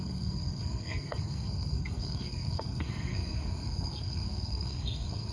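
Steady chorus of insects droning high and even over a low outdoor rumble, with two faint clicks about a second and a half apart.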